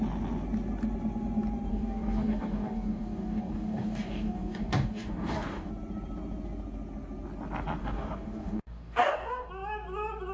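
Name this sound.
dog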